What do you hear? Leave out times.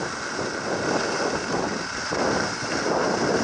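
Skis sliding over groomed snow with wind rushing across the camera microphone, growing louder as speed builds.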